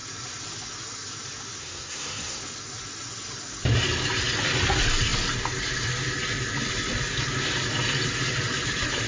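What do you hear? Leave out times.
A kitchen tap runs into a stainless steel sink, pouring over lettuce leaves in a salad spinner basket as they are rinsed by hand.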